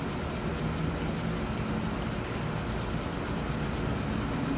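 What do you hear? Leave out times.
Wax crayon rubbing across paper, a faint, steady scratching as an area is coloured in with strokes in one direction.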